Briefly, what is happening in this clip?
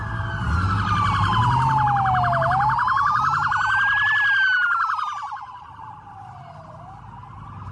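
Car engines running with tyres squealing.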